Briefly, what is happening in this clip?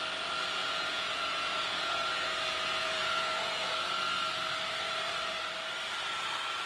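Nilfisk Combi mains-powered wet-and-dry floor washer running while vacuum-washing a tiled floor: a loud, steady motor whine over a hiss.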